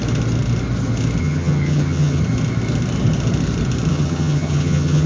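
LRT-2 Trainset #01 running between stations, heard from inside the passenger car: a steady low rumble of the wheels on the rails.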